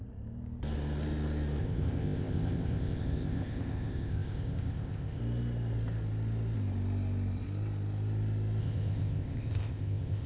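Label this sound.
ATV engine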